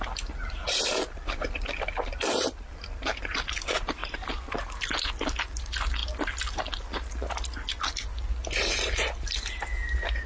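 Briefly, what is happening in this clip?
Close-up eating sounds of a person slurping noodles and chewing them wetly.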